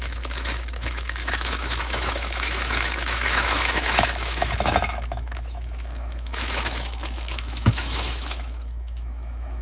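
Thin clear plastic bag crinkling as it is handled and pulled away from a bunch of small plastic doll heads, dying down about three-quarters of the way through. A couple of light taps follow near the end.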